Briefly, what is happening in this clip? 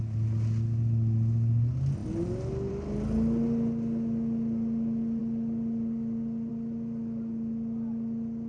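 Leaf vacuum's gas engine catching and settling into a low idle.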